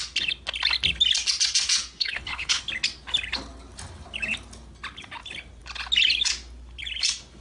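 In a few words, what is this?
budgerigar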